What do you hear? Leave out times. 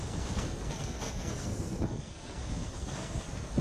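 Wind buffeting an action camera's microphone during a fast run down a groomed piste, mixed with the scrape of a snowboard's edges on hard-packed snow. The rushing noise is loud and steady throughout, with an uneven flutter.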